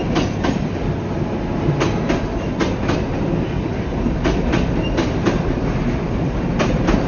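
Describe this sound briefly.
GE BB36-7 diesel-electric freight locomotives passing close by with their engines running.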